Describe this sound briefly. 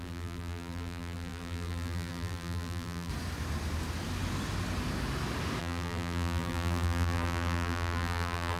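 Cars driving one after another close past, engines and tyres on the road.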